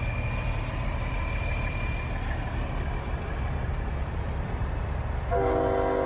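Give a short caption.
Semi trucks' air horns blown in chord blasts.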